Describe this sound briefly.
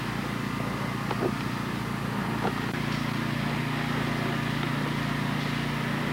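A steady low mechanical hum, like a motor or engine running without change, with a faint steady high whine above it.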